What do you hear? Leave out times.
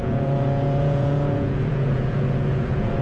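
Ford Puma Cup race car's four-cylinder engine heard from inside the cabin, running hard on track.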